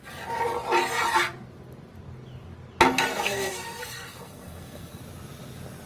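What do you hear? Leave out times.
Kitchen sounds of a spoon or other utensil stirring and scraping in a pot or bowl, with clinks of cutlery and dishes.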